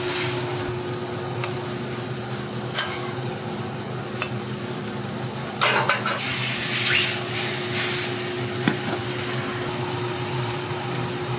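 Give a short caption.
Eggs sizzling on a hot flat-top griddle with a steady hiss. A metal spatula scrapes and clicks against the griddle now and then, over a steady low hum.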